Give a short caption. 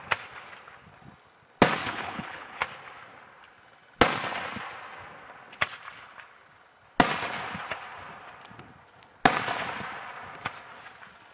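Daytime fireworks going off in a steady series.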